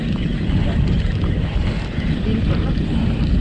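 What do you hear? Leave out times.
Strong wind rumbling on the microphone over open sea.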